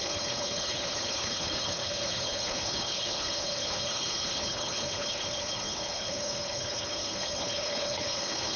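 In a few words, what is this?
hiss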